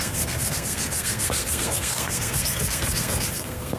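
Whiteboard being wiped with an eraser: quick, even back-and-forth rubbing strokes, about five or six a second, that stop shortly before the end, with a couple of faint knocks.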